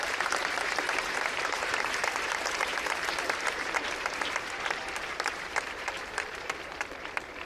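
Large crowd applauding: dense, many-handed clapping that dies away over the last couple of seconds.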